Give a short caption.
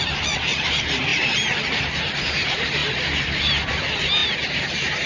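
A large mixed flock of waterbirds (swans, ducks and gulls) calling together.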